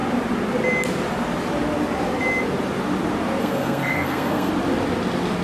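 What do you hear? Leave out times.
Patient monitor beeping.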